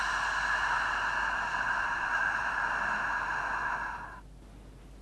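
A woman's long, steady breath out through the lips on an "f" sound, a hiss lasting nearly five seconds, emptying the lungs in a diaphragm-breathing exercise.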